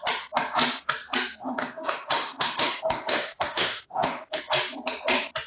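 Magnetic balls clicking sharply together as sheets of them are snapped into place, a quick run of clicks at about four to five a second.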